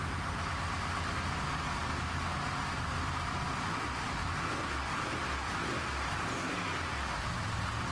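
Twin-turbocharged Ford modular V8 in a Ford Granada running steadily at a loud idle on its first start-up after the build.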